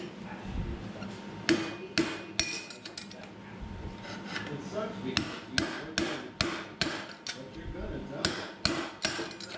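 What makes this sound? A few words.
hammer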